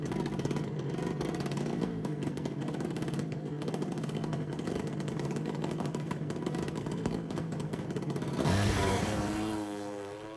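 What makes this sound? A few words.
motorcycle engine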